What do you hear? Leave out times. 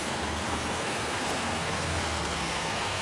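Steady hiss of road traffic on wet asphalt, tyres swishing on the rain-soaked road, with a low rumble of engines underneath.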